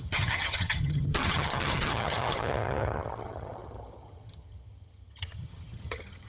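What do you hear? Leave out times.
A quick string of gunshots.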